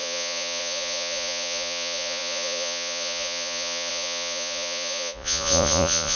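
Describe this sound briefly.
Canister vacuum cleaner running steadily with a constant hum while vacuuming a sofa.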